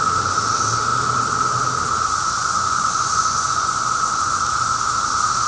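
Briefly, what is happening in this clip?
Chorus of Brood X periodical cicadas: a steady, unbroken high-pitched drone from many insects calling at once, with a fainter, wavering higher buzz above it.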